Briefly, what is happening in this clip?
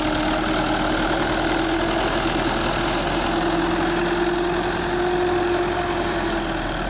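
Fiat tractor's diesel engine running as it works its blade through loose earth, the engine note rising and falling under load.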